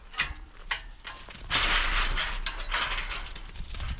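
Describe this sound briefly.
Sheep hooves clattering and shuffling in a pen, with knocks from the metal hurdle gates.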